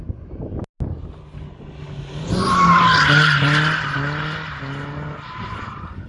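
Nissan 240SX drifting: tyres squealing loudly as the car slides sideways, over an engine held high in the revs. The squeal swells from about two seconds in, peaks near the middle and fades out before the end.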